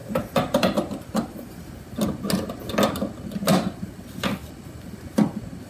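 Irregular light clicks and knocks of the portafilter and metal fittings of a De'Longhi espresso machine being handled and fitted into the group head, the sharpest knock about three and a half seconds in and another just before the end.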